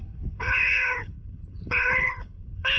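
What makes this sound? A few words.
cat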